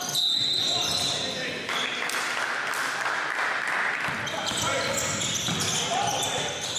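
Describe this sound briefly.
Basketball being dribbled and bounced on a gym's hardwood floor during a game, with players' voices calling out, all ringing in a large echoing hall.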